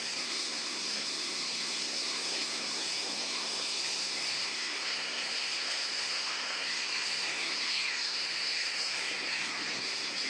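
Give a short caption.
Lockheed C-130 Hercules turboprop engines running as the aircraft taxis.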